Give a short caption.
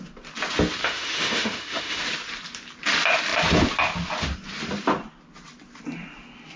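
Rustling and crinkling of packaging mixed with irregular clicks and knocks as goods are handled and moved about.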